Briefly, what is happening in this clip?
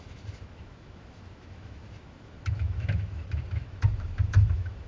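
Detailing brush scrubbing foamy all-purpose cleaner over the engine's plastic air box covers, a steady wet scrubbing.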